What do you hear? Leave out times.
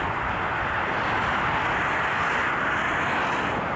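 Heavy diesel machinery running with a steady low hum.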